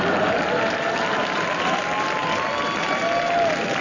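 Audience applauding and cheering, a steady spread of clapping with some voices calling out through it.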